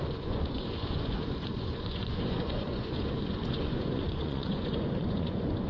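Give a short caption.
Tyres crunching over loose gravel and wind rushing over the microphone as a gravel bike is ridden along a gravel road, a steady noisy rush with a fine crackle.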